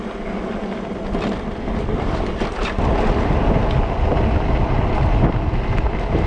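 Fat 20x4 tyres of a folding e-bike rolling over a dirt and loose-gravel trail, with the bike rattling over bumps and wind rushing on the microphone; it gets louder about two and a half seconds in as the bike picks up speed. The bike is coasting downhill, without motor assist.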